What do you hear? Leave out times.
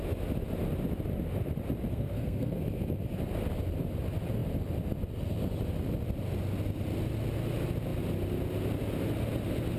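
Suzuki GS500 motorcycle's parallel-twin engine running on the move, largely buried under heavy wind rush on the onboard microphone. The engine note rises briefly a few times as the bike accelerates.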